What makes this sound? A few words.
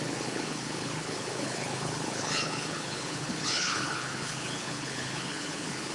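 animal call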